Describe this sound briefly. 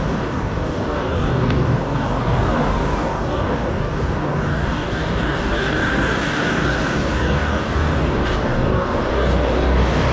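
City street traffic at an intersection.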